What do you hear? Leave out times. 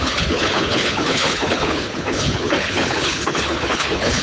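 Old passenger train running, heard from an open carriage doorway: a steady rattle and clatter of wheels over rail joints and points, with a few brief high wheel squeals.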